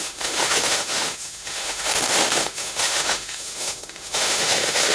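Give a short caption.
Packing wrap crinkling and rustling in irregular bursts as items are unwrapped by hand.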